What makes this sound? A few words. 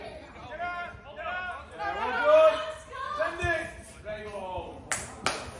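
shouting players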